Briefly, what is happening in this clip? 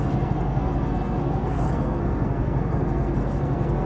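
Steady low drone of a semi-truck's engine and road noise heard inside the cab at highway speed, with a few faint ticks or rattles.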